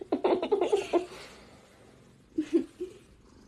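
Giggling in a quick run of short bursts for about a second and a half, then a shorter burst of giggles about two and a half seconds in.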